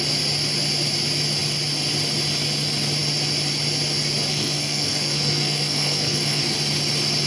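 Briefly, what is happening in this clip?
TIG welding arc from a Miller Dynasty 300 DX inverter welder burning on steel, an even hiss with a low steady hum that holds without breaks.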